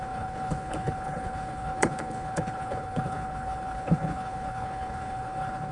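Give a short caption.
Computer keyboard keystrokes, a few at a time at an irregular pace, over a steady high-pitched electrical hum.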